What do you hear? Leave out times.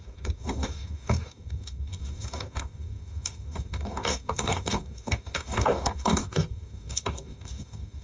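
Scattered small clicks, taps and rattles of a laptop's top case, plastic palmrest and metal keyboard plate, being handled and set in place by hand.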